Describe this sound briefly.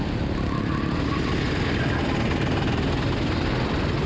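Racing vehicle engines running continuously under a steady rush of noise, with a faint engine note rising slowly several times.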